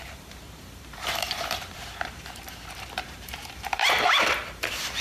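Zipper on a zip pouch being pulled, with one quick loud zip about four seconds in.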